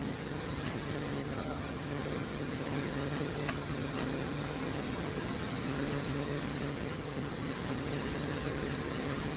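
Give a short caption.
Okuma MILLAC 800VH 5-axis machining center running under power: a steady high-pitched whine over a lower hum and machinery noise.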